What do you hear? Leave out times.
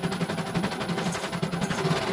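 CNY E900 computerized embroidery machine stitching a design, its needle running in a fast, even chatter.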